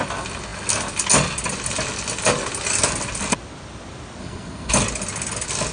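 Bicycle drivetrain turned by hand during a gear check: the chain running through the rear derailleur and the rear freewheel ratchet ticking, with several sharper clicks. It stops for about a second midway and starts again.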